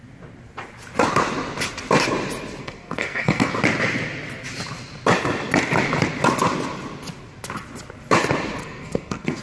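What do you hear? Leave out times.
Tennis balls struck by rackets and bouncing on an indoor hard court.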